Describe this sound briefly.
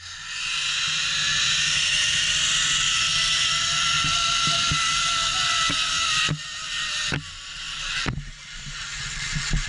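Zipline trolley pulley running along the steel cable.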